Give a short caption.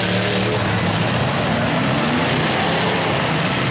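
Engines of several full-sized demolition derby cars revving together, their pitches rising and falling over one another.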